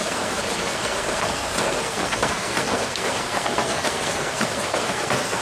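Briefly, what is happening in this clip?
Steady rain falling, an even hiss with many close drops ticking.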